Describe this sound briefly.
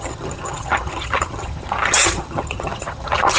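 Close-up mukbang eating sounds: chewy spicy jjolmyeon noodles slurped from cold broth in about ten short, sharp slurps with chewing between them.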